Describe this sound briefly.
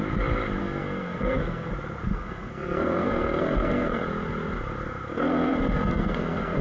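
A 2014 Honda CRF250R's four-stroke single-cylinder engine revving up and falling back again and again as the bike is ridden hard on a dirt motocross track. Sharp knocks and rattles come through from the bumps.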